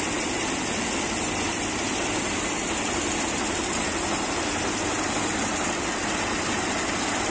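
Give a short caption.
Plasser RM80-92U ballast cleaning machine working on the track: its engine and ballast-cleaning machinery make a loud, steady mechanical din without a break.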